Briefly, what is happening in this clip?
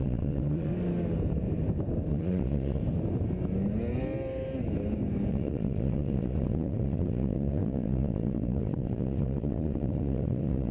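Snowmobile engines revving, their pitch climbing and falling again and again as the sleds speed up, slow and turn, with a steady rush of wind over the camera microphone.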